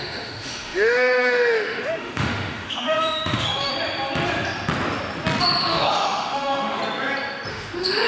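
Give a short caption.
Basketball game sounds on a hardwood gym court: a ball bouncing, short rising-and-falling sneaker squeaks, and players calling out, all echoing in the hall.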